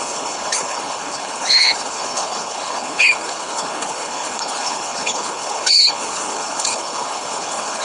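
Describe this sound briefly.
Small birds giving short, sharp calls at irregular intervals, about thirty in all.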